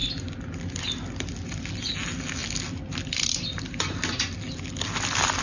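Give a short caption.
Plastic padded bubble mailer crinkling and rustling as it is handled and slit open with a utility knife.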